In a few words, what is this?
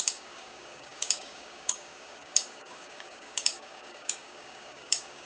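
clicks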